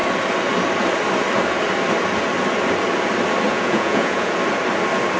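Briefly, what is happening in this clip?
New York City subway train running, heard from inside the car: a steady loud rumble and rattle of wheels on rail.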